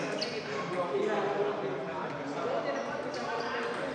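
Table tennis ball clicking off rackets and the table during a serve and rally, with voices chattering in a large echoing hall.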